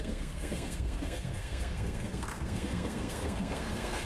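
Passenger train running at speed, heard from inside the carriage: a loud, steady rumble of the wheels on the track.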